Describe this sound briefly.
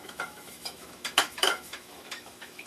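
Phillips screwdriver turning screws in a ceiling fan's metal mounting bracket, tightening the loose bracket to the electrical box: irregular small metallic clicks and scrapes.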